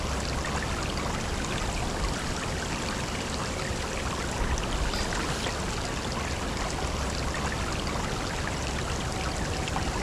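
Shallow creek water running over rocks, a steady rush and trickle.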